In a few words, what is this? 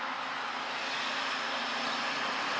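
traffic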